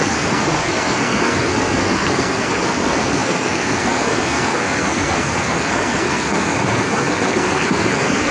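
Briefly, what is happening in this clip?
Muddy floodwater rushing over a hill road in a steady torrent.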